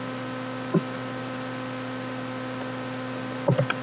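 Steady electrical mains hum with a few short computer-keyboard key presses: one about a second in and a quick run of three near the end.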